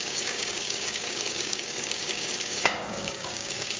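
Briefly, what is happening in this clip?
Water from the fill spout of a vintage Wards top-loading washer with a Norge control panel, pouring steadily into the tub as it fills.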